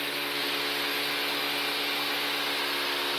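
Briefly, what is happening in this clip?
A running machine.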